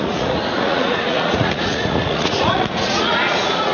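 Crowd voices shouting through a boxing bout, with sharp slaps of padded boxing gloves landing, the clearest two about a second and a half and three seconds in.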